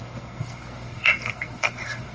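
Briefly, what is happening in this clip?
Sheets of paper being handled, folded and slid across a tabletop.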